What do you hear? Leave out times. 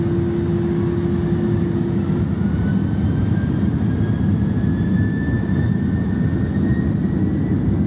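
Boeing 767-300ER's turbofan engines spooling up to takeoff thrust, heard from inside the cabin beside the engine.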